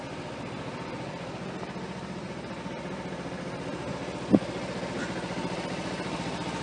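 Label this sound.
motorcycle engine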